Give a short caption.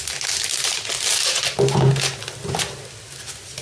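Clear plastic bag crinkling and rustling as a phone pouch is pulled out of it.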